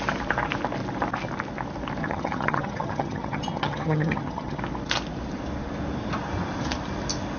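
Broth boiling hard in a cast-iron pot, a steady bubbling and popping, with a few sharp clinks of metal tongs against the pot in the second half.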